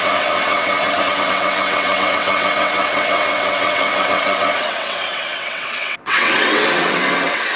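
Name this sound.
electric chainsaw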